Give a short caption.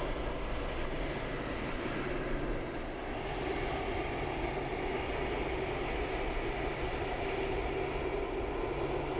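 Rolls-Royce Trent 772B-60 engines of an Airbus A330-300 airliner running as it rolls out along the runway just after landing.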